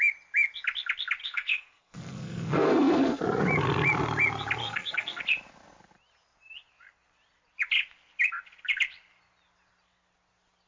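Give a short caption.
Short bursts of bird chirping alternating with loud animal calls.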